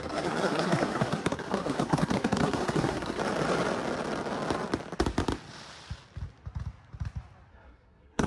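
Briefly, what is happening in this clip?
Fireworks display: aerial shells bursting in quick successions of bangs.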